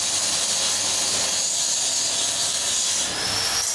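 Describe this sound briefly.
Construction tool work: sawing and rubbing noise from hand and power tools, with a short high whine rising in pitch several times, the way a power tool spins up.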